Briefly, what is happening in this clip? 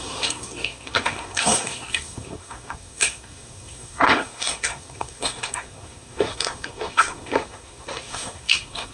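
Biting and chewing a chili cheese hot dog: quiet, irregular wet mouth sounds and small crunches.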